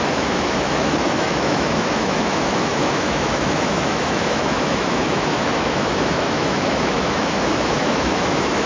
玉門關, 埔里鎮成功里 - River Sound
River Sound
Zoom H2n MS+XY